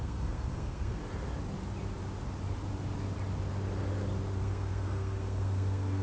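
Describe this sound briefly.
Steady low engine drone from an unseen motor that swells and eases.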